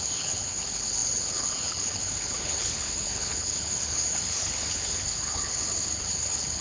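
Steady, unbroken high-pitched drone of insects, sounding in two close pitches.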